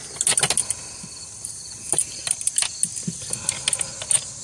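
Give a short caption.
Irregular metallic clicks and clinks of steel locking pliers gripping, turning and knocking against a metal hose clamp and fittings on an engine's intake.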